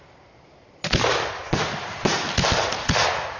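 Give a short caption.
A fireworks display with aerial shells launching and bursting. It is a series of sharp bangs, some coming in quick clusters.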